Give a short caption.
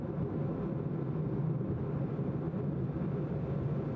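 Steady road and engine noise of a car cruising at highway speed, heard from inside the cabin: a constant low rumble of tyres and engine.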